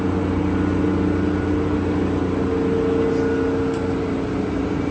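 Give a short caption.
Electric locomotive 8649 (an NSW 86 class) standing with its electrical equipment and blowers running: a steady, even hum with several low tones.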